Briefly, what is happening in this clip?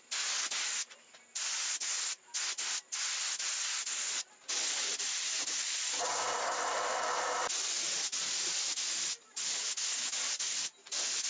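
Compressed-air gravity-feed spray gun spraying finish onto wood, a loud hiss that starts and stops sharply with each trigger pull and release.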